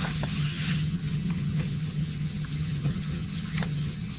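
Tabby cat purring in a steady low rumble while being stroked under the chin, with faint rustles of fur and grass under the hand.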